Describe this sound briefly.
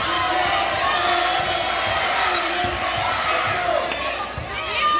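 Basketball being dribbled and bouncing on a hardwood gym floor during live play, over crowd voices echoing in a large gym.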